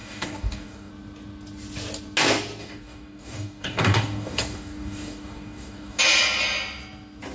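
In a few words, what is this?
MIG welder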